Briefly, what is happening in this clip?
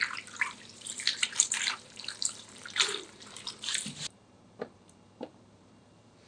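Tap water running into a bowl of small stone fruit as they are rinsed, with splashing and the fruit knocking about.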